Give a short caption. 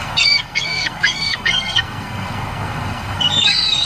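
Gulls calling while being fed.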